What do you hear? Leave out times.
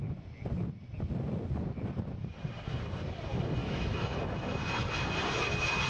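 McDonnell Douglas CF-18 Hornet's twin jet engines running at high power with a steady high whine over a deep rumble, as the fighter moves along the runway.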